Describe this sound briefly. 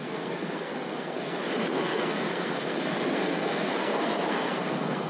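Small waves breaking and washing up over a sandy beach.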